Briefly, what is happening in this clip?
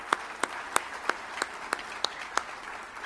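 Audience applauding.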